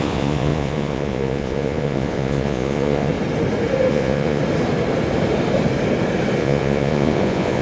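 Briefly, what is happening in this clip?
Diesel locomotive hauling a train of work wagons past.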